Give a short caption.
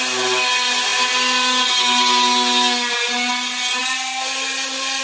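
Cordless oscillating multi-tool cutting through a cabinet's wooden floor panel.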